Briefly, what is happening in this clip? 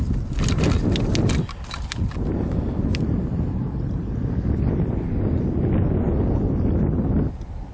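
Wind buffeting the microphone, a low rumble that swells and fades, with scattered knocks and clicks from handling a caught channel catfish with fish grippers in the boat.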